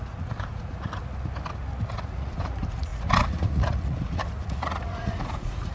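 A horse cantering on a sand arena: a steady rhythm of muffled hoofbeats, with one louder strike about three seconds in.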